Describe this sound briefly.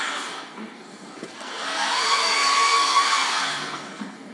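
Vertical wall printer's print-head carriage sweeping across the wall as it prints. Each pass is a motor whine that rises in pitch, holds and falls again.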